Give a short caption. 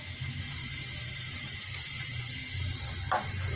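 Besan (gram-flour) fritters frying in hot oil in a shallow pan: a steady sizzle full of small crackles.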